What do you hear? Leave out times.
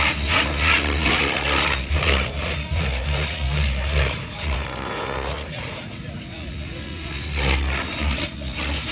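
Electric radio-controlled helicopter (Mikado Logo) flying aerobatics: rotor noise and a high motor whine that surge and ease with the manoeuvres, with voices in the background.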